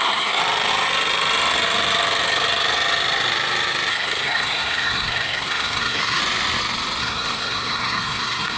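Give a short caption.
Gauge 1 live-steam model tram running on a garden railway track.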